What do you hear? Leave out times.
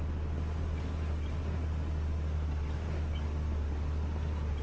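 Truck's diesel engine running steadily under load on an uphill climb, a deep drone heard from inside the cab.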